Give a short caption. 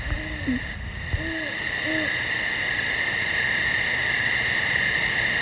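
Night ambience: a steady, fast-pulsing chorus of night insects.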